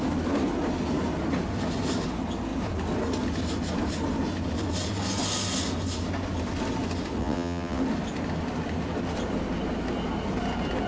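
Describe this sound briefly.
Tosaden streetcar running, a steady rumble of motor and wheels on the rails heard from inside the car.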